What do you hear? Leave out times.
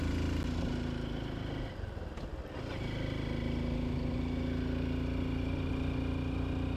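Honda XR150L's single-cylinder four-stroke engine running steadily under way, its note stepping slightly in pitch.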